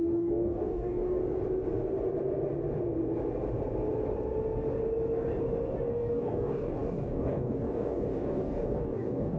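Tokyu 9000 series electric train running, its early Hitachi GTO-VVVF inverter whining in several slowly rising tones as the train accelerates, the whine fading out about six seconds in. A steady rumble of wheels on rail runs underneath.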